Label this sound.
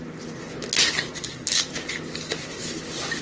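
packing wrap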